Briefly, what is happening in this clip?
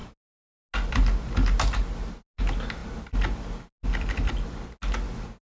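Computer keyboard keys being tapped over and over, a run of quick clicks, broken by several short spells of dead silence.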